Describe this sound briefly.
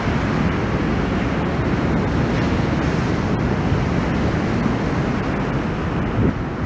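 Ocean surf from chest-high typhoon swell breaking and washing onto the beach.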